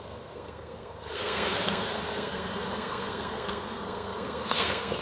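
Honeybee swarm buzzing, rising suddenly about a second in as the clustered swarm is shaken off a branch into a hive box, then holding as a steady hum of many bees in the air. A brief rustle near the end.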